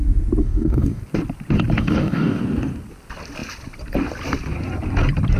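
Wind rumbling on the microphone, with scattered knocks and water sounds around a plastic Pelican kayak hull. A steady hiss comes in a little after halfway.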